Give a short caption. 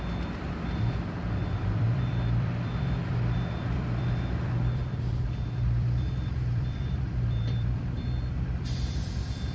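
Sumitomo SH250-6 excavator's diesel engine running under hydraulic load as it digs and swings.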